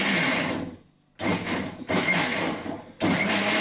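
Electric mixer grinder blending mango pieces with ground brown sugar and cardamom. It runs steadily, winds down about a second in, then is switched on again in three short pulses.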